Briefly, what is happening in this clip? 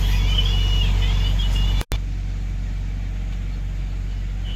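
Steady low rumble of a double-decker bus's engine and road noise heard from on board.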